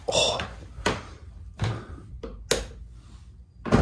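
Wooden room door being unlocked and pushed open: a short rush of noise, then several sharp clicks and knocks from the lever handle, latch and door.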